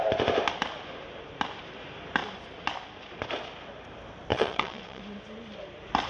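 Scattered gunshots during a military assault demonstration. Sharp cracks come a shot or two a second at irregular intervals, some in quick clusters of two or three.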